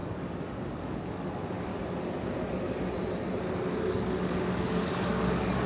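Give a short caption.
Road traffic noise, swelling as a heavy vehicle with a low engine hum passes and fading away again.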